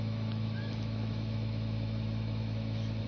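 Steady low motor hum, like a small fan running, with two sharp clicks close together just before the end.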